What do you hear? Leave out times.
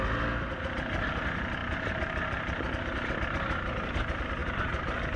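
Beta 200RR two-stroke enduro motorcycle engine running at fairly steady low revs.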